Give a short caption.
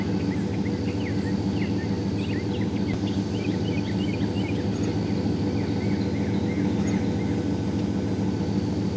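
An engine idling steadily, a low even hum, with birds chirping now and then and a faint steady high insect tone.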